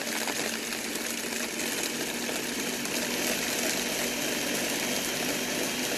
Sound effects > Objects / House appliances
MACHAppl-Samsung Galaxy Smartphone, CU Blender, On, Ice Blended Nicholas Judy TDC
A blender turning on and ice being blended.